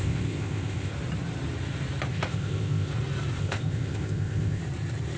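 Steady low rumble of background noise, with a few faint clicks about halfway through and again near the end.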